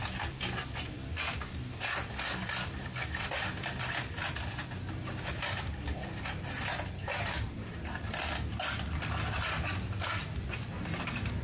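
Plastic cover pieces of a Juki sewing machine clicking and knocking irregularly as they are handled and wiped with a cloth.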